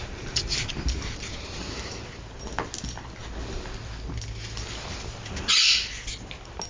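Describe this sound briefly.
Dachshund puppies playing rough, with scuffling and small noises from the dogs.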